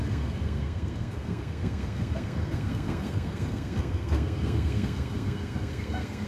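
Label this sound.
freight train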